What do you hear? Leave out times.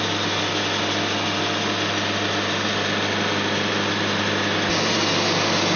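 Wood-Mizer bandsaw sawmill machinery running.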